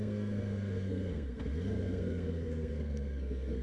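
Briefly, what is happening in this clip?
Suzuki GSX-R sport bike's inline-four engine running steadily at low revs under way.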